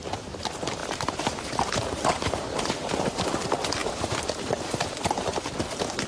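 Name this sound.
horse hooves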